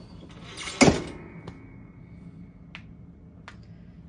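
Clamshell heat press being clamped shut: a loud metal clunk about a second in as the upper platen locks down, with a short ringing after it, then a couple of light clicks.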